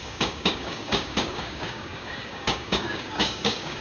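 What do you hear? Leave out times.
Electric limited express train accelerating away from a station.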